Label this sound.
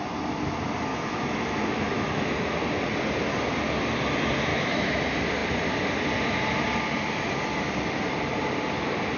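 freight train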